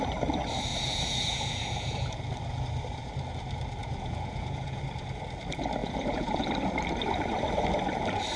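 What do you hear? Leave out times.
Underwater sound of scuba breathing through a regulator.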